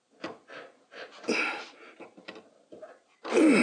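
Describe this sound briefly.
A man's breathy vocal outbursts.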